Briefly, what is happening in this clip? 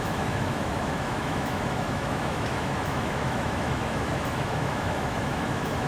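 A steady low rumble of background noise.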